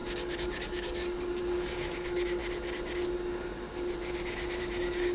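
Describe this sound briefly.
Hand-sanding the wooden body of an Albert-system clarinet around the thumb rest: quick, short rubbing strokes with a few brief pauses, smoothing the wood so nothing is felt under the thumb.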